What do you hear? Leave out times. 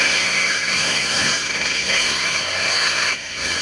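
Two-stroke racing snowmobile engine running hard.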